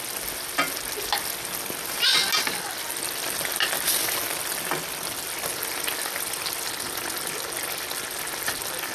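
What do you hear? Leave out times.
Steady sizzle of fish steaks simmering in tomato sauce in a pan while a spoon stirs and bastes them. Scattered sharp clicks come from the spoon knocking the pan.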